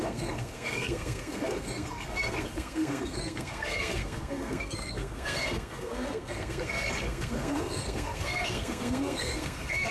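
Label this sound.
pedal boat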